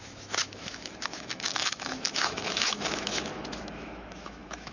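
Wrapper of a 2011 Donruss Elite football card pack being torn open and crinkled by hand: a quick run of sharp crackles for about three seconds, thinning to a few light clicks near the end as the cards are handled.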